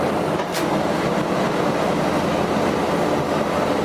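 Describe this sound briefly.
Liebherr R 944 C crawler excavator working a rubble pile: the diesel engine and hydraulics run hard and loud while the bucket scrapes and clatters through broken brick and concrete.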